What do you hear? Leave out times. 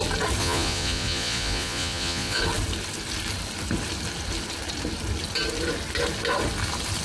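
Beaten eggs and shrimp sizzling in hot oil in a wok, with a steady hiss. A metal spatula clicks and scrapes against the wok at irregular intervals as the egg is stirred and turned.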